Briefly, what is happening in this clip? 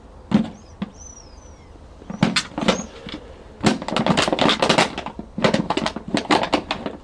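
Puppy chewing and crushing an empty plastic PET bottle: bursts of rapid crackling and crunching plastic.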